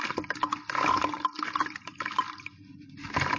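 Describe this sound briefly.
Hands crushing and crumbling a dry sand-cement block, a dense gritty crackling and crunching that comes in stretches with short pauses, as crumbs fall into a plastic tub. A steady low hum runs underneath.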